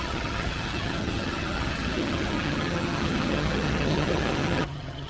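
Battered fish roe deep-frying in a large pan of hot oil: a steady, loud bubbling sizzle over a low hum. The sizzle stops abruptly near the end.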